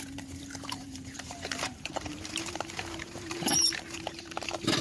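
A troop of rhesus macaques foraging on stony ground: scattered small clicks of stones shifting under hands and feet, over a steady low hum. Two short, loud, harsh grunts come about three and a half and five seconds in.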